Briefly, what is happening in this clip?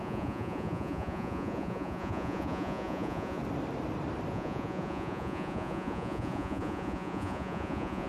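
Steady city traffic noise from a busy multi-lane road below: a continuous rumble and hum of passing cars, vans and buses.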